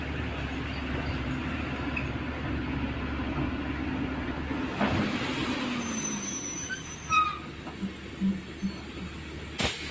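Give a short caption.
Tata Prima tipper truck's diesel engine running steadily under load, heard from inside the cab with a deep, even hum.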